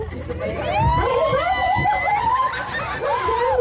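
Several high-pitched voices laughing and squealing at once, starting about a second in, with one squeal held on a steady high note.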